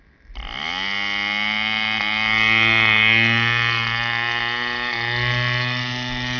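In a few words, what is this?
model aircraft engine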